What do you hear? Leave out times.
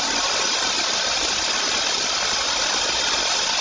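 Metal lathe running with its chuck spinning, turning a metal workpiece.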